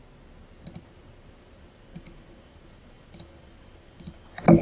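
Computer mouse button clicking: four quiet double clicks, press and release close together, about once a second, then a louder click or knock near the end.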